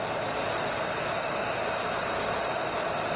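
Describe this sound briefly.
F-35B Lightning II's F135 turbofan idling on the ground.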